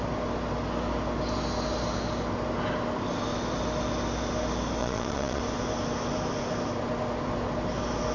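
Hiss of air being drawn through an Aqua 2 dual-microcoil rebuildable tank atomizer built at about 0.4 ohms as its coils fire. There is a short pull about one and a half seconds in, a longer pull of three to four seconds starting about three and a half seconds in, and another near the end. A steady low hum runs underneath.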